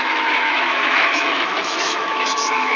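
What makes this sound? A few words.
scream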